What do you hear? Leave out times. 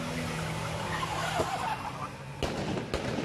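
Several police cars driving fast in convoy, engines running and tyres squealing.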